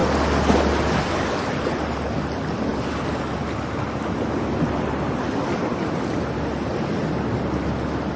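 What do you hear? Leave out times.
Whitewater river rapids rushing over boulders.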